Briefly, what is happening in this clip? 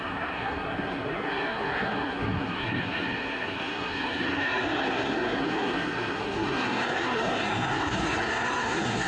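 Airbus A320 jet engines on final approach.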